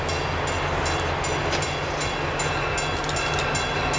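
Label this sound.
locomotive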